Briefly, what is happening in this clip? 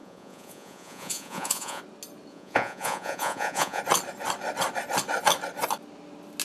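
Kitchen knife cutting onion on a wooden cutting board.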